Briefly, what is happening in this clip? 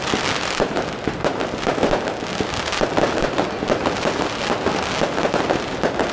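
Aerial fireworks display: shells bursting overhead one after another, with rapid sharp cracks and heavier bangs.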